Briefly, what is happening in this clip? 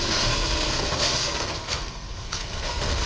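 Rooftop air-conditioner units on a Sabre camper crunching and scraping against a low railway bridge's crash beam as they are torn off. Broken pieces clatter and knock onto the road.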